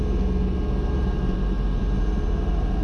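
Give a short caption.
Agusta AW119's single turboshaft engine running steadily at ground idle with the rotor turning, heard from inside the cockpit: a steady tone over a heavy low rumble.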